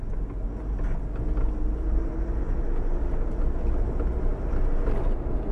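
Loaded truck's diesel engine running at low speed, heard from inside the cab as a steady low rumble, with a few knocks and rattles from the truck as it rolls over an uneven dirt track.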